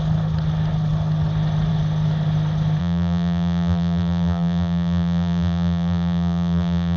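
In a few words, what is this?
jet ski engine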